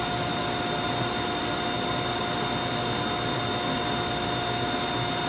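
Woodshop machinery running steadily: a constant hum with a steady whine and a thin high tone, unchanging throughout.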